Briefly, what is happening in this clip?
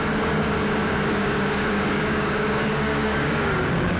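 Small quadcopter's electric motors and propellers buzzing loudly in flight, heard from the aircraft itself.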